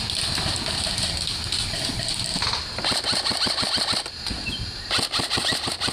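Two bursts of full-auto fire from a suppressed M4-style airsoft rifle, rapid clacking shots at about ten a second: a short burst about halfway through and a longer one near the end. Before them, a busy patter of scattered clicks.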